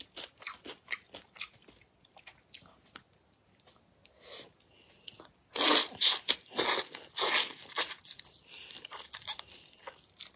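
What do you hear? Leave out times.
Close-miked eating of whole shell-on prawns: biting and crunching through the shells and chewing, in many quick clicks.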